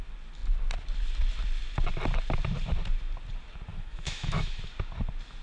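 Quick footsteps and gear knocking of an airsoft player on the move, with a few sharp cracks, the sharpest about four seconds in.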